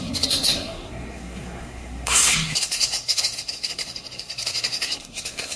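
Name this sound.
scrubbing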